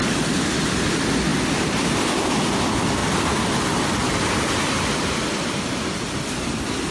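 Ocean surf breaking and washing up a sandy beach in a continuous rush, swelling about one and a half to two and a half seconds in and then easing off.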